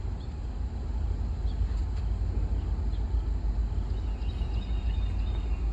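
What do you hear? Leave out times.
Outdoor trackside ambience.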